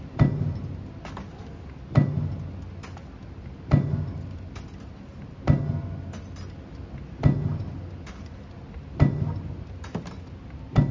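CNC universal wire-bending machine (ST35-11) with a punching device running its automatic cycle on flat wire: a sharp metallic strike about every 1.8 seconds, each followed by a short low hum, with light metallic clinking and ticking in between.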